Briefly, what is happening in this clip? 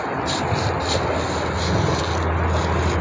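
Cord and poncho fabric rubbing and rustling as they are handled, in a string of short irregular scrapes, over a steady rumble of road traffic.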